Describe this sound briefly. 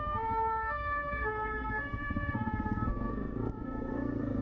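French-style two-tone emergency siren, switching back and forth between a high and a low note, over the steady running of a small single-cylinder motorcycle engine in traffic.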